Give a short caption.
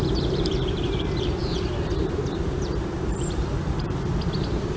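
Steady low ambient background rumble, as in a field recording.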